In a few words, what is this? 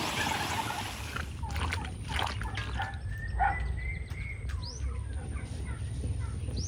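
wok cooking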